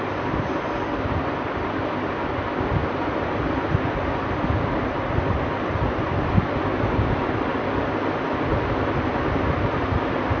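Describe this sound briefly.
Steady background hiss with scattered soft low bumps and rustles from hair being twisted and pinned into a bun close to the phone's microphone.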